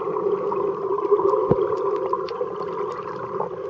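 Underwater ambience picked up through a waterproof camcorder's body while snorkelling: a steady, muffled rushing with scattered faint clicks and ticks, and one louder knock about one and a half seconds in.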